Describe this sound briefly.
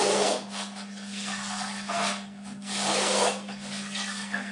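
A plastering tool rubbing and scraping bark-beetle decorative plaster across a wall in repeated irregular strokes, with a steady low hum underneath.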